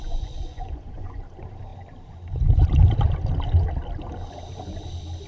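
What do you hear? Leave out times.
Scuba diver's regulator breathing underwater: a hissing inhale.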